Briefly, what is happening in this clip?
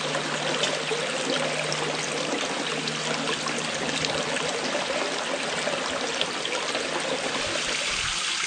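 Shallow creek water trickling and running over rock shelves, a steady flowing sound.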